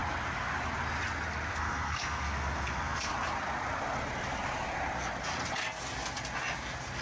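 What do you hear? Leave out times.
Car engine running at low revs as the car is driven slowly up metal ramps onto a flatbed tow truck, with several sharp knocks as it rolls onto and along the ramps and bed.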